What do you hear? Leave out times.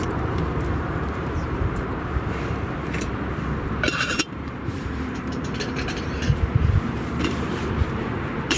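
Metal tongs, a wire grill grate and a cooking pot clinking over a crackling wood fire.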